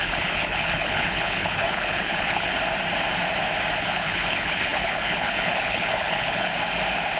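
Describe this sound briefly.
Steady wind and road noise from a vehicle driving at speed, rushing evenly with no change in level.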